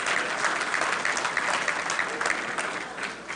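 Congregation applauding: a crowd of hands clapping that thins out and dies away over about four seconds.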